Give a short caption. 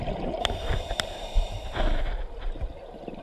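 Scuba diver breathing through a regulator underwater.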